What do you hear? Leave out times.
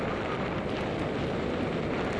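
Wind rushing over the microphone of a mountain bike's camera at downhill speed, with tyres and the bike rattling and clicking over a rocky dirt trail.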